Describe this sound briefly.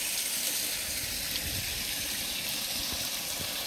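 Spring water running steadily in an even hiss, with an uneven low rumble underneath.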